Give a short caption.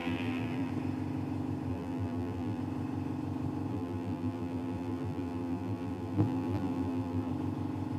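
A steady machine hum with a low drone, broken by a few sharp clicks.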